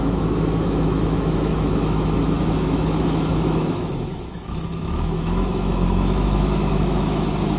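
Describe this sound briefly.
Diesel engine of a JCB backhoe loader running and working up and down in pitch as its front bucket scoops soil and tips it into a tractor trolley, with the tractor's engine running alongside.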